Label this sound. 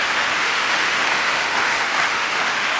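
applause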